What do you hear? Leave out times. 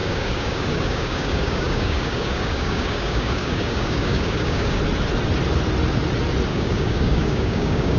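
Steady heavy rain with rumbling thunder.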